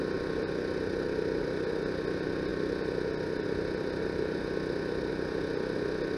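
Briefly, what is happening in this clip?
A steady, unchanging mechanical drone, engine-like, with a few fixed tones over a dense hum.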